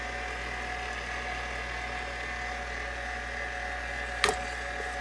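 KitchenAid stand mixer running steadily, its flat beater mixing play dough in the steel bowl: an even motor whine over a low hum. One sharp knock about four and a half seconds in.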